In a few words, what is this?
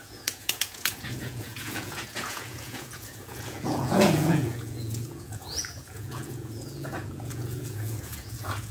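dog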